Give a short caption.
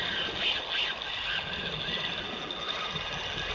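Spinning reel being cranked against a fish on a bent surf rod, its gears whirring steadily, over wind rumbling on the microphone and surf.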